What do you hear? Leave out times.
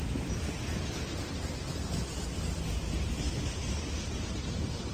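Freight train rolling past: a loud, steady low rumble with a hiss above it.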